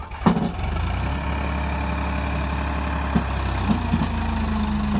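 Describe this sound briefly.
Farmtrac 45 tractor's diesel engine running steadily.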